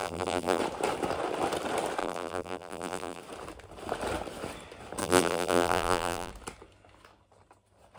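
Rustling and rummaging of a fabric backpack being handled and packed, with a louder burst of crinkly handling about four and a half seconds in, then it goes quiet near the end.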